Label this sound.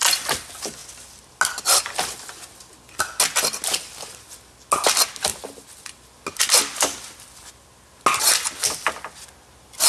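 hand saw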